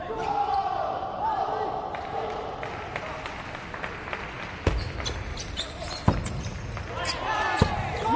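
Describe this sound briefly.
Table tennis balls clicking off tables and bats, many sharp irregular knocks echoing in a large hall.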